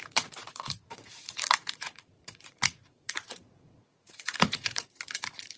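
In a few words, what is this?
plastic packaging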